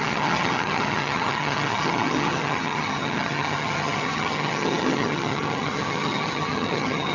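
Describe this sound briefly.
Paper straw production line machinery running: conveyors, dryer and straw feeder making a steady mechanical noise with faint steady tones.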